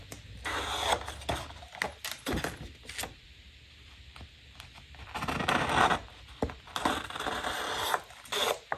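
Scissors cutting through a sheet of adhesive paper, along with the rustle of paper sheets being handled, in several rasping bursts of up to about a second with short pauses between.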